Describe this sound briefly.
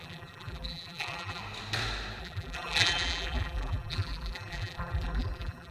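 Squash rally.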